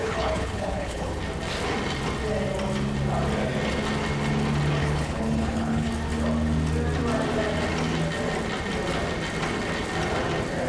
Gomi-Sachkhere-Chiatura-Zestaponi, Chiatura, Georgia - Cable car station in Chiatura
The mechanism of one of the many cable cars in this city is heard while people wait for the next car to arrive.
იმერეთი, Georgia / საქართველო, 3 July, 03:00